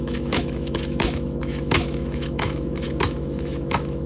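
Trading cards being flipped through one at a time, a short card slap about every two-thirds of a second, over a steady low hum.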